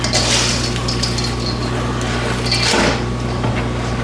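Hands pressing chicken into crushed cracker crumbs in a stainless steel mixing bowl, with faint crumbly rustles and one louder thump about three seconds in.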